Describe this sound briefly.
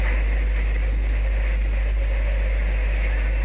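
Boat engine running steadily under way: a constant drone with a deep rumble underneath.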